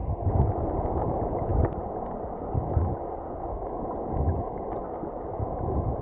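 Underwater water noise picked up by a submerged camera: a steady, muffled wash with low rumbling and a few faint clicks.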